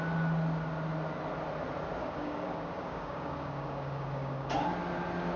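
13 kW three-phase electric motor running with a steady hum. The tone drops about a second in. A sharp click comes near the end, after which the hum returns to its higher pitch, consistent with the motor being switched off and reconnected while still turning for a self-restart current test.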